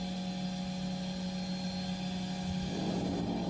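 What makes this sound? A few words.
industrial machine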